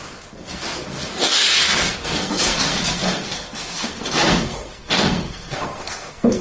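A large wall panel being shifted and pressed into place for a test fit. About a second in, its edge gives a long scraping rub, followed by a few hollow knocks and bumps as it is pushed into position.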